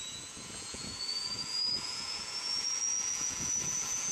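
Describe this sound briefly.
Eurocopter EC135 helicopter starting up.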